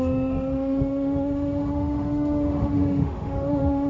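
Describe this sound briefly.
Kawasaki Ninja ZX-25R's 249 cc inline-four engine screaming at high revs under way. Its note drifts slowly up and down.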